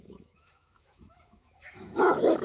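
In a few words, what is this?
dog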